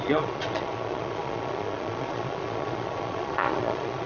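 A sharp clink, about three and a half seconds in, of an object knocked or set down against a glass display cabinet, with a fainter tick earlier, over a steady low room hum.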